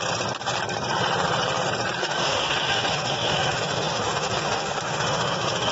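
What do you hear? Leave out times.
Scroll saw running steadily, its reciprocating blade cutting through thin plywood.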